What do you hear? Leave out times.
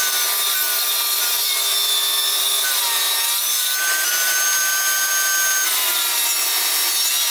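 Benchtop table saw ripping thin hardwood strips. Its motor whine dips and recovers in pitch several times as the blade loads up in the cuts.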